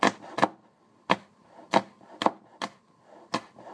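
Cleaver chopping a hot pepper on a wooden cutting board: about eight sharp knocks of the blade on the wood, unevenly spaced at roughly two a second.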